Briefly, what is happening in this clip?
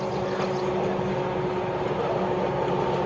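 Diesel locomotive hauling a passenger train on its approach, its engine running with a steady droning tone, growing gradually louder as it draws near.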